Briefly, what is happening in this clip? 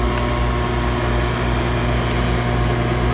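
Kodak Carousel 4600 slide projector running with its lamp on, its cooling fan giving a steady hum.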